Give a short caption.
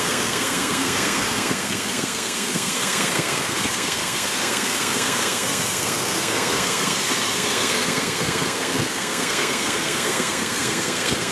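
Small waves washing onto a pebble shore, with steady wind noise on the microphone.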